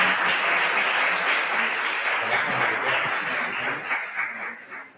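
Audience applauding: dense, steady clapping that thins out and fades away near the end.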